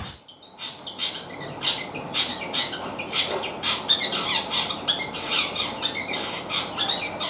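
Long-tailed shrike (cendet) singing in full voice: a rapid, busy stream of short, sharp, high-pitched chirps and scratchy squawking notes.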